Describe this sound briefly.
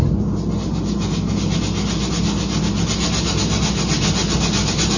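Paintbrush scrubbing back and forth on a canvas in quick, even strokes.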